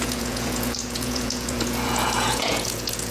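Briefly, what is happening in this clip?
A slice of egg-soaked bread frying in butter in a pan on low-to-medium heat, sizzling and crackling steadily.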